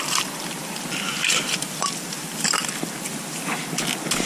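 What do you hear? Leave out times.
Irregular sharp knocks and clicks of a paua being worked on a shore rock, struck with a hand-held stone and prised with a plastic paua knife. About eight separate strokes, unevenly spaced.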